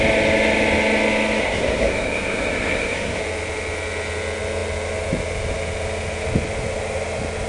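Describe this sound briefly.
Radio-controlled Winco MD 369 scale helicopter in flight: the steady whine of its motor and rotors.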